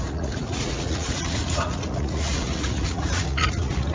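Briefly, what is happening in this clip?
Shallow paddy-field water sloshing and trickling as hands work through it, with a few sharper splashes.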